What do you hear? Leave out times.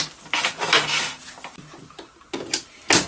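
Clicks, rattles and scrapes of hands handling wiring and a metal-cased switching power supply while a screwdriver works its terminal screws.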